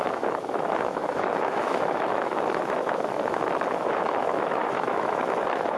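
Steady rushing noise of a car driving on a wet road, picked up by a camera mounted on the outside of the car: wind on the microphone mixed with tyres on wet pavement.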